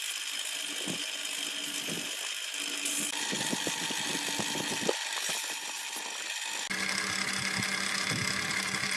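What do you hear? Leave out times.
An electric wood lathe running with a steady motor hum, with the hiss and scrape of a hand-held hollowing tool cutting inside the spinning wood and sandpaper rubbing the spinning stem. The sound shifts abruptly several times.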